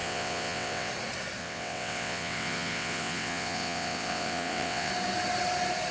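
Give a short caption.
Dyson Ball upright vacuum cleaner running steadily as it is pushed back and forth over carpet.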